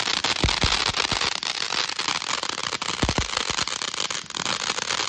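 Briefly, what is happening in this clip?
Ground fountain firework spraying sparks: a steady hiss and crackle that goes on throughout, broken by a few dull thumps.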